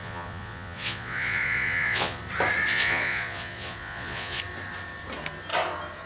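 A crow cawing twice, each harsh call drawn out to nearly a second, over a steady low machine hum, with a few short clicks and knocks.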